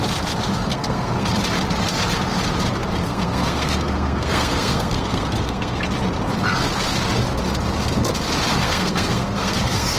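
Heavy rain and strong gusting wind from a tornado-producing storm, a loud, steady rushing noise that swells and eases with the gusts.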